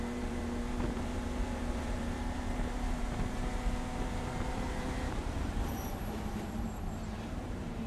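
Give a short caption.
BMW E30 race car's engine heard from inside the cabin, running hard at high revs.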